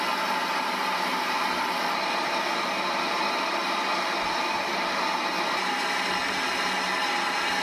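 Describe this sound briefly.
Steady machinery hum from a raised missile launcher and its equipment, with several steady whining tones and no change in pitch or level.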